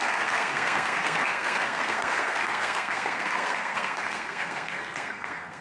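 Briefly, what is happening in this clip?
Audience applauding after a concert performance.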